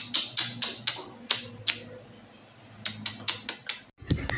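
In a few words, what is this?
dog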